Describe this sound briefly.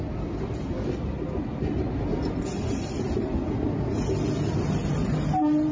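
An Indian Railways WAP-4 electric locomotive and its coaches passing close on the next track, heard from a moving train, with a continuous rumble and rush of wheels on rails.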